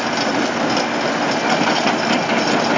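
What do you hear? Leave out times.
Yanmar SV100 excavator running: a steady diesel engine with the machine working, and a dense metallic clatter with frequent sharp knocks throughout.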